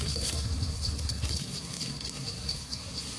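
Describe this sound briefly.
Knife blade scraping soil off the base of a freshly picked wild Amanita mushroom, in scattered short scratches and clicks.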